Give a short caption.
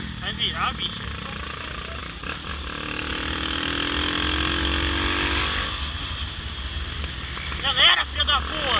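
Honda motorcycle running as it rides along a street at around 40 to 50 km/h, with heavy wind rumble on the bike-mounted microphone.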